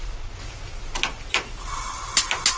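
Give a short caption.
Cooking liquid poured from a ceramic baking dish into a stainless steel saucepan, with knocks of cookware set down on the stove's cast-iron grates.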